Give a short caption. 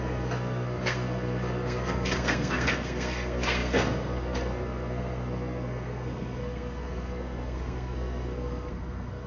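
MAN TGX truck engine running steadily.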